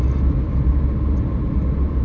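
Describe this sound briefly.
Steady low rumble of a car driving at highway speed, heard from inside the cabin: road and engine noise.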